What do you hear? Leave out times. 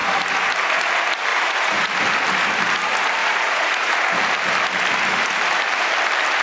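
Large football stadium crowd applauding steadily.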